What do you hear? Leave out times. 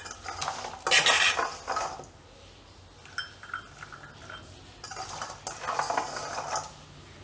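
Metal serving spoon scooping spiced roasted cashews out of a stainless-steel bowl and tipping them into a glass bowl.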